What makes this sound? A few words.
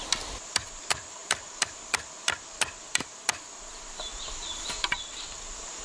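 machete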